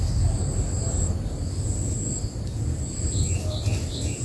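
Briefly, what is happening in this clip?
Garden ambience: insects chirping steadily with a high, evenly pulsing note, while a bird calls several times in quick runs of short repeated notes, over a low background rumble.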